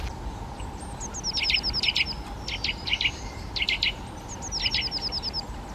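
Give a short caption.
Eurasian nuthatch calls.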